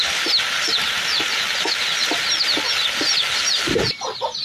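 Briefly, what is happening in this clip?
Small snake fish and okra frying in oil in a metal kadai, sizzling and crackling while a ladle stirs and knocks against the pan.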